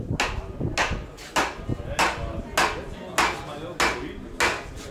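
Rhythmic knocking: a steady series of sharp blows about 0.6 seconds apart, nine in all, each ringing out briefly.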